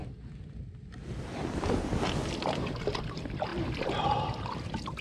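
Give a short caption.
Water splashing and trickling in an ice-fishing hole as wet hands are rinsed and dripped over it.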